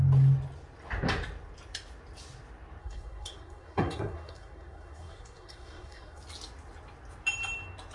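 Table sounds during a meal: a short low hum at the start, then a few separate sharp knocks and taps of chopsticks and dishes, and a brief ringing clink of tableware near the end.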